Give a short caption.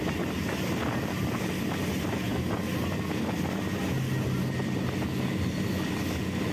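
Motorized outrigger boat (bangka) under way: its engine running steadily, with wind buffeting the microphone and the hiss of water spraying off the outrigger floats.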